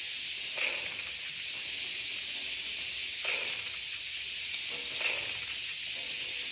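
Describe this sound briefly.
Dozens of small battery-powered toy spiders buzzing and skittering on a tiled floor, a steady hissing clatter.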